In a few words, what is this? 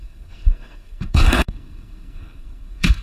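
shotgun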